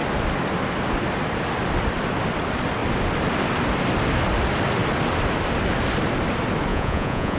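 Whitewater rapid rushing steadily around a paddle boat, with wind buffeting the microphone as a low rumble.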